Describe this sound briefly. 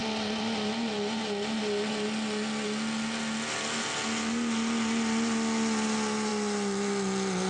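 Dodge Ram diesel pickup pulling a sled at full throttle.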